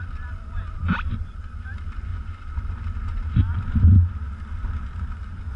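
Low rumble of dirt bikes waiting at a motocross start line, heard through a helmet-camera microphone, with a short sharp sound about a second in and a louder low bump about four seconds in.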